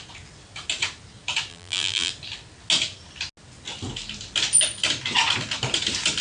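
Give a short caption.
Typing on a computer keyboard: irregular clicking keystrokes, some in quick runs.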